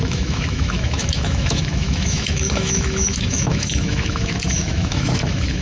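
Bamboo chopsticks clicking lightly against ceramic rice bowls, with two sharper clicks near the end, over a steady low rumble. A quick run of five faint high chirps comes about two and a half seconds in.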